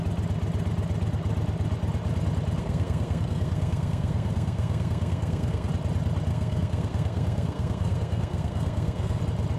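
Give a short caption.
Motorcycle engine idling steadily with a fast, even beat.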